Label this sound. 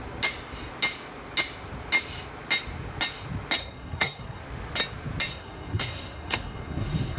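hammer on anvil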